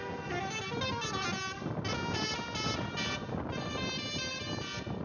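Telolet horn on a coach bus: a multi-tone air horn playing a quick tune of short notes that keep changing pitch, over road traffic noise.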